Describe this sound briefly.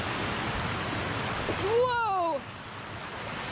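Shallow river water rushing steadily over flat sandstone ledges and small cascades. Brief high voice exclamations come through a few times, with short dropouts between edited clips.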